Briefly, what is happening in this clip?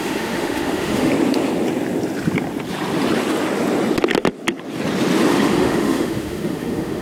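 Small waves washing onto a shell-strewn beach in a steady wash.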